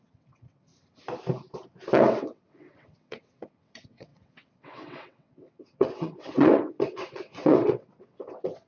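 Intermittent knocks, scrapes and rustles, as of objects being handled: a burst about two seconds in, a cluster from about six to eight seconds, and another near the end.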